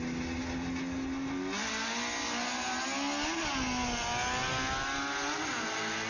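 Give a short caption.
Drag race launch.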